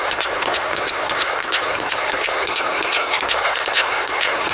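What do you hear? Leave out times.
Steel hoe and shovel scraping and chopping through wet cement mortar on a concrete floor, giving many short scrapes and clicks.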